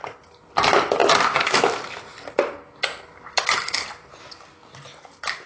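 Plastic candy wrappers and packaging crinkling and rustling in irregular bursts as they are handled, with a few sharper clicks.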